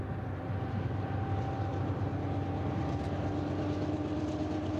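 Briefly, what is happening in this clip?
Several GE AC4400CW diesel-electric freight locomotives under power, their V16 diesels a steady engine hum with a deep rumble underneath.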